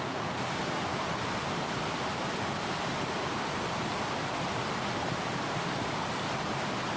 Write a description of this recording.
Faced with streams, Zoom H2n MS+ XY